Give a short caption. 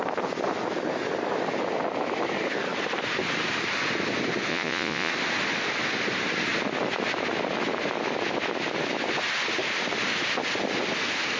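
Rough ocean surf breaking and foaming up a cobble beach, a steady wash of noise, with wind buffeting the microphone.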